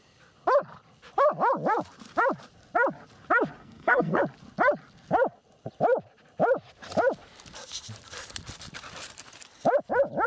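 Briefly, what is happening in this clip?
Hunting laika barking at an animal's burrow.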